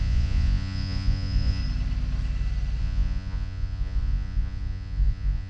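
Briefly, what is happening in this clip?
Bus engine idling: a steady low rumble with a fine even pulse.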